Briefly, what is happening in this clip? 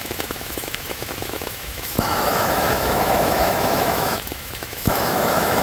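Steady rain pattering on leaves and wet ground.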